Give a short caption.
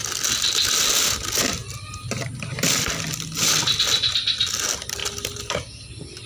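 Plastic carrier bag crinkling and rustling in irregular bursts as a toddler rummages through it, with sharp clicks and clacks of plastic toy dishes being handled.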